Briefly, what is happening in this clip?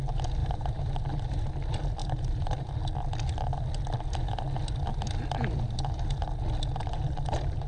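Steady wind rumble on a moving camera's microphone, with rolling noise and many small rattles and clicks from riding over the course.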